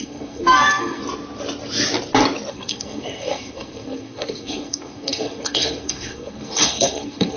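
Table eating sounds: a fork and spoon clinking and tapping against dishes and plastic food containers, with scattered short clicks and some chewing. One clink about half a second in rings briefly.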